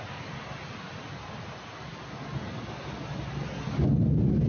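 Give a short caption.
Steady heavy rain with thunder.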